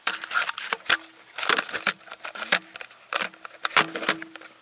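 Dancing feet thumping and knocking on the floor right beside the phone: an irregular run of thumps, the loudest about four seconds in.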